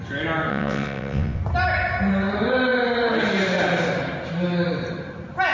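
Men's voices shouting at a bench press: the referee's command "Press", with long drawn-out yells from people around the bench, and a sudden loud shout near the end.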